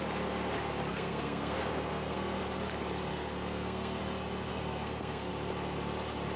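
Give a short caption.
Side-by-side UTV engine running at a steady speed.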